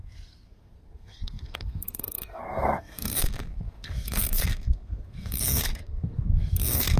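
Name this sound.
fishing reel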